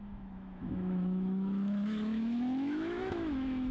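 Ferrari 296 GTB's twin-turbo V6 with a Novitec exhaust, driving past under power. The note gets louder about a second in, climbs steadily, drops sharply a little after three seconds in, and then runs on at a steady pitch.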